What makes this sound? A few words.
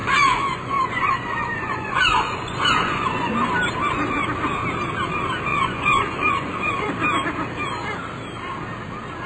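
birds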